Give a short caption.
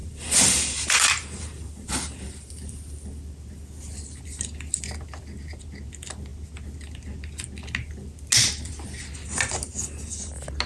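Sharp plastic clicks and taps from bulb sockets being twisted, removed and handled against the back of a plastic headlight housing, about half a dozen loud ones spread out with smaller ticks between, over a faint steady low hum.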